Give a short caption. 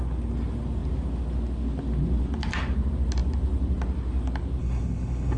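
Scattered small clicks and taps of plastic parts and a small tool while a dashcam is being taken apart.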